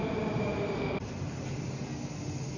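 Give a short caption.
Moscow Metro train pulling into the station: loud wheel and rail noise with a gliding whine as it slows.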